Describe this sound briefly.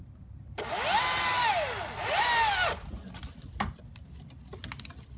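Battery-powered pruning chainsaw with a 12-inch bar run in short trigger bursts.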